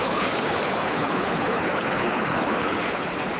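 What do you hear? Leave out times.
Small waves washing on the shore in a steady hiss, with wind on the microphone.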